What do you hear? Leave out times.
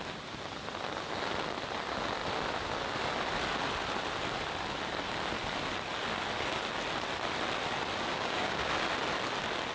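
Heavy rain coming down on a tarp overhead and the ground around it, driven by wind.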